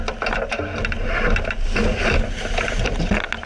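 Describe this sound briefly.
Wind buffeting the microphone and water rushing along the hull of a J80 sailboat under sail, with scattered clicks and rattles.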